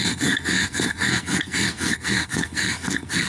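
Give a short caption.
Wooden spindle of a spring-pole string drill spinning in a fireboard notch, willow and incense cedar rubbing together, as a friction fire is worked.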